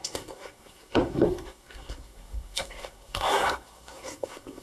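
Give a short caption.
Close-miked eating sounds: a metal ladle scraping the last rice and broth of pork-bone soup from an earthenware pot, with slurping and chewing in irregular bursts.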